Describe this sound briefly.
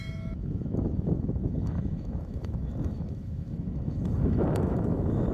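Wind buffeting the microphone in loud, uneven gusts during a snowstorm, a low rumbling noise.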